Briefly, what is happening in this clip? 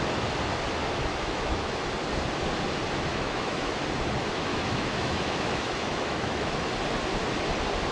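A steady, even rushing noise with no rhythm.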